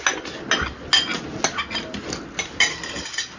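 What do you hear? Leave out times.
Hands working rice on stainless steel plates.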